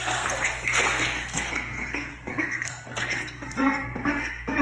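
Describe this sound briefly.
Bathwater splashing and sloshing as young ducks paddle and bathe in a tub.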